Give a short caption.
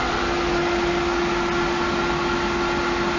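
Hayward Super Pump VS variable-speed pool pump running steadily at high speed and moving about 75 gallons per minute. It makes an even hum with one clear held tone over a steady rushing noise.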